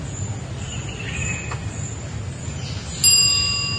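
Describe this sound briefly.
Forest birdsong.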